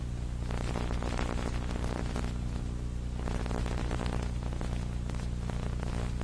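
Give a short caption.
Dead audio track: steady low electrical hum and hiss with irregular bursts of crackle, and no crowd or commentary to be heard.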